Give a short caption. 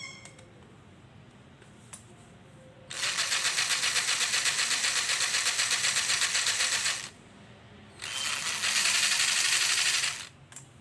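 Five Star 5-in-1 cordless combo tool's motor running with an attachment head fitted.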